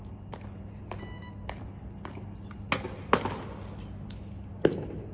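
Scattered sharp taps and knocks over a low steady hum, with three louder knocks about two and a half to four and a half seconds in. There is a short beep about a second in.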